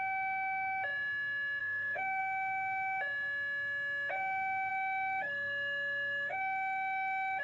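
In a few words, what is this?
crossing alarm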